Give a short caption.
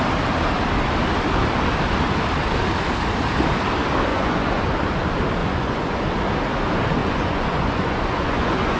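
Fast-flowing creek rushing over shallow rapids: a steady, even rush of water.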